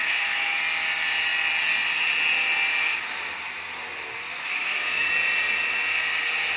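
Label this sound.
power tool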